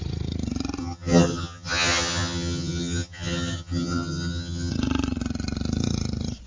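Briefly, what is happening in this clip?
Leopard growling and roaring in a string of long, low calls broken by brief pauses.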